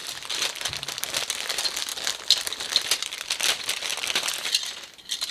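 Thin clear plastic bag holding a model kit's plastic parts trees crinkling and rustling as it is handled and opened, thinning out near the end.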